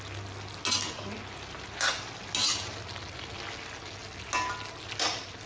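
Metal spatula scraping and clacking against an iron kadhai as chunks of pumpkin are stirred: about six sharp strokes, spread unevenly, over a faint sizzle and a low steady hum.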